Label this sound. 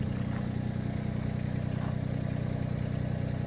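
excavator engine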